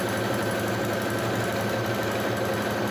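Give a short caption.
Electric sewing machine running steadily at speed, stitching a hem in blouse fabric.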